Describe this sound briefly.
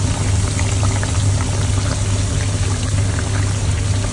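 Banana pieces deep-frying in hot oil with brown sugar, the oil bubbling and sizzling steadily over a low hum.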